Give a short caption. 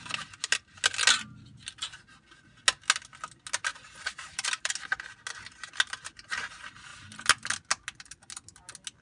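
ABS plastic being snapped and peeled away by hand from a two-colour 3D print: a run of sharp cracks, clicks and scrapes of hard plastic.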